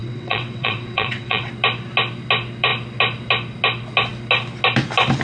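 Metronome clicking at a steady tempo, about three clicks a second, starting about half a second in.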